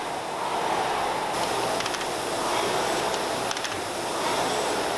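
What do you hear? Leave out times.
Concept2 air rowing machine's fan flywheel whirring as strokes are pulled, swelling and easing with each stroke, with a few light clicks.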